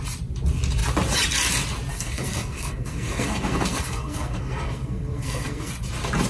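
Rigid plastic cervical collar being sized and fitted around a manikin's neck: faint, irregular rubbing and rustling of plastic and foam, with a few short scratchy rasps.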